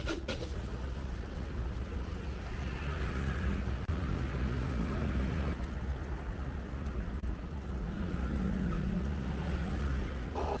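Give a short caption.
Gas wok burner running with a steady low rumble.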